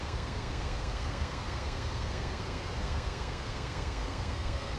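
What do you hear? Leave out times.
Steady rushing of a stream's flowing water, an even hiss with a low rumble underneath.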